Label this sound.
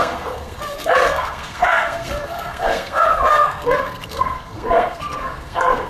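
dog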